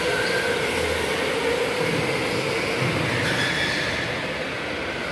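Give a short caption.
Electric go-karts running on an indoor track: a steady motor whine with tyre noise that swells and fades as karts pass.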